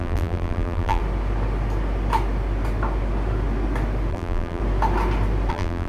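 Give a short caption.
Light clicks and taps of a fabric lamp shade being handled and fitted onto the top of a tripod floor lamp, scattered through.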